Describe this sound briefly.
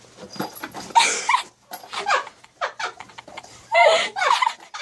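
A cat with its head in a small box meowing several times, ending in one longer wavering meow.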